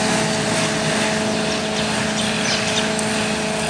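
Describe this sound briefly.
A steady motor drone holding a few even tones over outdoor background noise.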